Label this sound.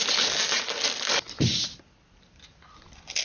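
chip bag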